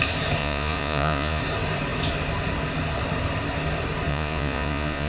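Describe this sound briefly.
Steady background hiss with a few faint, brief clicks scattered through it.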